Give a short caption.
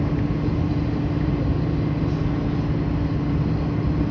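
A boat's diesel engine runs steadily, a low hum with a constant pitch over an even rumble.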